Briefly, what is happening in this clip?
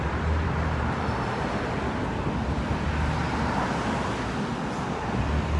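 Steady city street traffic noise.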